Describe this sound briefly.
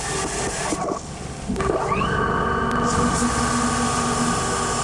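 Mazak Integrex mill-turn machine cutting under flood coolant: a steady spindle whine over the hiss of coolant spray, its pitch stepping to new speeds several times.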